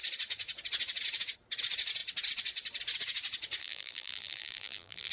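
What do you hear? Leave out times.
House sparrows chirping.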